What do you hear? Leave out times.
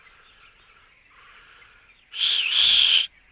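Forest ambience: many birds chirping and calling over a steady hiss.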